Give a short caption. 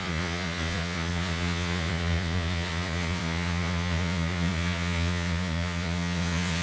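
Auto-rickshaw's small engine running steadily, heard from inside the open passenger cabin in slow street traffic.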